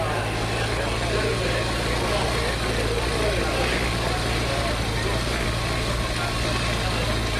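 Steady background sound of a televised road race: a drone of motor vehicles mixed with faint voices, over a constant low electrical hum.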